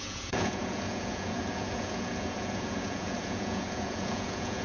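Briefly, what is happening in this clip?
Kimchi, sliced onion and fish cake sizzling in a frying pan as they are stir-fried with metal tongs.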